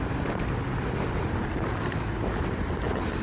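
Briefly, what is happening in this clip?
Footsteps on a gravel path at a walking pace, a string of short crunches.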